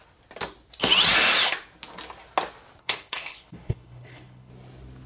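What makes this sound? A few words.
impact driver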